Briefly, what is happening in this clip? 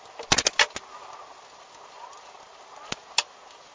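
Small metal switch contacts clicking and tapping on a wooden tabletop as they are wiped clean with a cloth rag.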